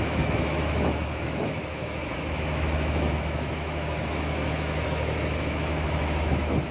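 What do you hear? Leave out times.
A fishing boat's engine runs with a steady low drone, with a few short knocks of the aluminium cooking pot and its lid being handled.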